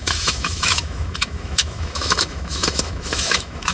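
Handling noise from a DSLR camera and its lens cap: scattered small clicks and rattles, with one sharper click near the end. Under them is a steady low rumble inside a car.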